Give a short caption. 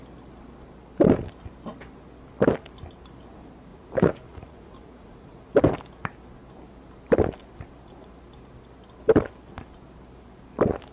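A person chugging Ramune soda from a bottle in one go.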